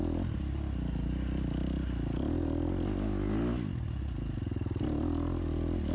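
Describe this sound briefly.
Off-road motorcycle engine running hard over rough terrain, its pitch rising and falling with the throttle, with frequent knocks and rattles from the bike over bumps.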